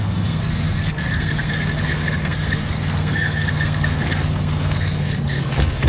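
A motorboat engine running steadily out on the lake, a constant low hum. A few low bumps come near the end.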